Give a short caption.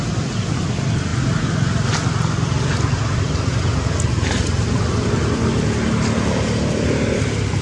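Steady low rumble of wind buffeting the camera microphone.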